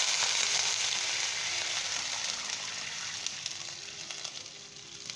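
Soaked basmati rice and its water poured into hot ghee in a frying pan: a loud sizzle with splashing that starts at full strength and fades steadily over several seconds.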